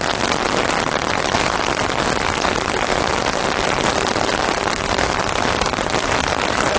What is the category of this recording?
Soundscapes > Nature